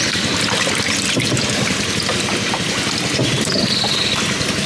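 Water splashing and trickling around a small wooden boat moving on flooded water, with many small irregular knocks and drips.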